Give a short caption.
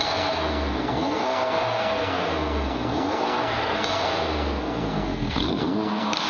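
BMW F82 M4's S55 twin-turbo straight-six revving stationary with its exhaust valves open, through custom high-flow downpipes and a pop-and-bang ECU map.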